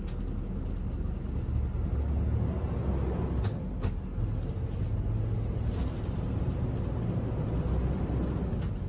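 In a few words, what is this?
minibus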